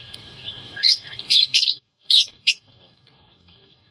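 Peach-faced lovebirds chirping: about six short, shrill calls in quick succession over the first three seconds.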